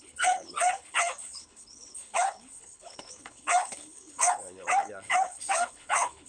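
A small dog yapping repeatedly: short, high-pitched barks about three a second, with a pause of about a second near the middle.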